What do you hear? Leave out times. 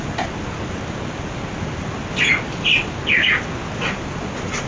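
Small birds chirping: a scattered series of short, high chirps, several falling in pitch.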